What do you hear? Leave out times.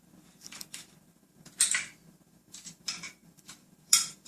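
Metal antenna mounting bracket clinking and scraping against the antenna as it is handled and fitted.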